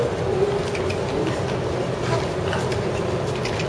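A steady low hum with a faint buzz, and a few faint ticks scattered through it.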